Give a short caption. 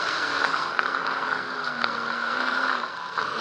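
Dirt modified race car's V8 engine, heard from inside the car, at racing speed.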